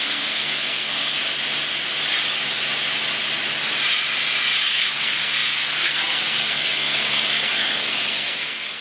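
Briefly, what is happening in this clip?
Pressure-washer jet spraying water onto steel machinery.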